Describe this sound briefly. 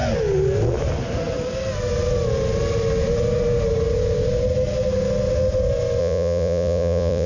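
FPV racing quadcopter's motors and propellers whining.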